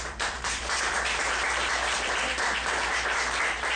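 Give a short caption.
Audience applauding.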